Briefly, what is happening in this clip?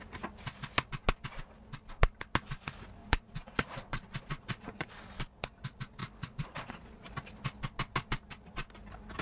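Hammer striking brass sheet by hand.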